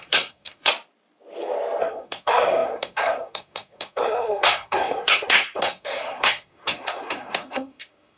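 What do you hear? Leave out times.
Small magnetic balls snapping together with sharp metallic clicks as columns of balls are pressed onto a block, at irregular intervals.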